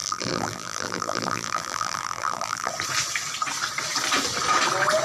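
Bhatura deep-frying in hot oil: a steady sizzle of bubbling oil, full of small crackles.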